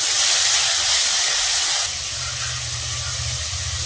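Potato and pointed gourd cubes sizzling in hot mustard oil in a kadai, a steady high hiss. About two seconds in the sizzle drops and a low steady hum comes in.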